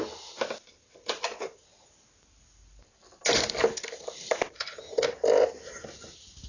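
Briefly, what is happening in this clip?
Hard plastic knocks, clicks and rattles as an engine air filter housing is unbolted and worked loose.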